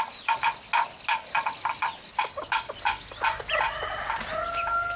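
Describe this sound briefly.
Steady high-pitched drone of insects.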